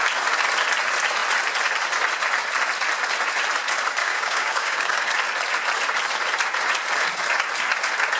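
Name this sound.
audience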